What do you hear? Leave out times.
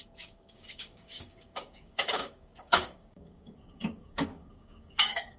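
Scattered knocks and clatters of kitchen handling.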